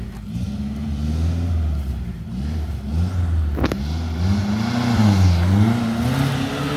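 Suzuki Jimny off-road 4x4's engine revving up and down under load as it climbs a steep dirt slope, the pitch wavering with the throttle, then rising and holding higher and louder near the end. A single sharp click about three and a half seconds in.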